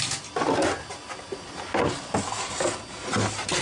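Handling noises: a series of short knocks and rustles, about seven in all, as the camera is moved and things on a wooden surface are shifted and picked up.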